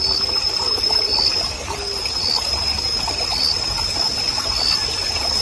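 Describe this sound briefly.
Crickets singing in the undergrowth.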